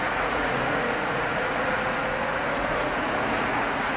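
City street traffic noise: a steady wash of passing cars, with a few short hissing sounds.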